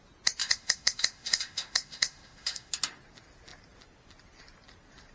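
Airsoft fire: a quick, irregular string of about a dozen sharp snapping clicks over roughly two and a half seconds, then only faint scattered clicks.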